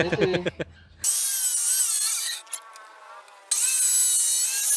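Powerhouse abrasive cut-off saw grinding through steel bar: a loud, high, wavering screech that sets in about a second in, drops away for about a second in the middle, then comes back loud as the wheel bites again.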